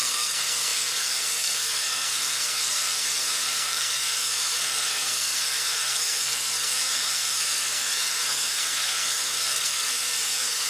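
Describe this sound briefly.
Bridgeport-type vertical milling machine slotting steel with a roughing end mill: a steady hiss over a faint hum from the 1 hp spindle.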